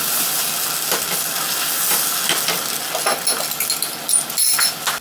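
Egg omelette mixed with grated coconut, shallots and green chilli sizzling in coconut oil in a frying pan: a steady hiss with scattered crackles and a louder burst of crackling about four and a half seconds in. The sizzle stops abruptly near the end.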